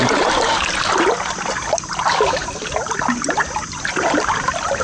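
River water splashing and gurgling close by, with many small irregular splashes and drips, as a hooked smallmouth bass is brought in to the boat.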